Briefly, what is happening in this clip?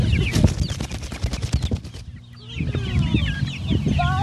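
A flock of brown chickens clucking and chirping, many short high calls overlapping at once, with a few longer sliding calls.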